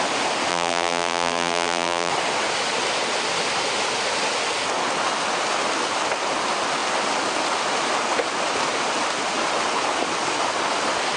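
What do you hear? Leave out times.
Steady rush of a small waterfall and stream.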